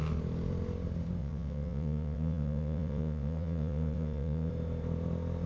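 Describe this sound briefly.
Motorcycle engine heard from an onboard camera, running steadily on a circuit.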